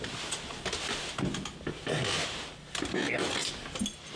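Knocks and rustling of a man moving about on a bunk, with short grunting and laughing sounds from a man's voice.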